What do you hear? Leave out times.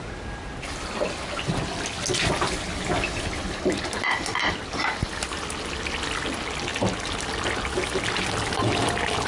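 Chopped tomatoes frying and sizzling in oil in a cast-iron kazan, stirred with a wooden spatula, with scattered sharp knocks against the pot.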